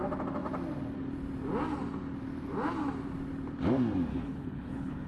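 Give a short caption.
Motorcycle engine holding a steady note at cruising speed.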